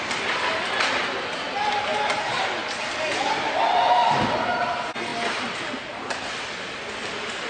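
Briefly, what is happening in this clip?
Ice hockey game heard from rinkside in an echoing indoor arena: voices shouting over a steady din.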